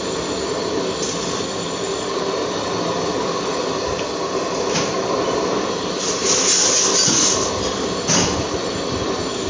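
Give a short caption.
Steady hiss of a stove burner heating an aluminium pot of water and papaya.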